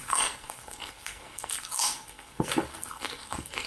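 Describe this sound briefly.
A person chewing and crunching food with the mouth: rice eaten by hand and bites of fresh cucumber, an irregular run of short crisp crunches and wet mouth clicks.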